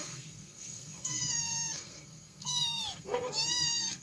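Kitten meowing three times in quick succession, high thin calls each under a second long.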